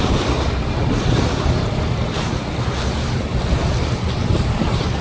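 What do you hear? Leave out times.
Wind buffeting the microphone and water rushing and splashing past the hull of a moving boat, over a steady low engine hum.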